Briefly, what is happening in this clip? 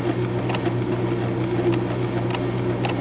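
Old electric household sewing machine running with nothing under the presser foot: its motor hums steadily, with a faint regular clicking from the needle bar and feed mechanism.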